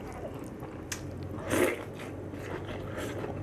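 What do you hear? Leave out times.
Close-up eating sounds: a man chewing pork and rice, with wet mouth clicks and a few louder smacks spread through.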